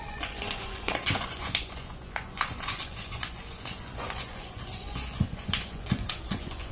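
Hands pressing and smoothing adhesive tape onto a sandal upper and handling the sandal: faint, irregular small clicks and crinkles.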